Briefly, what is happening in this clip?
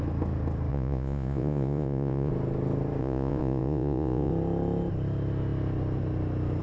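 Honda VTR sportbike's V-twin engine accelerating.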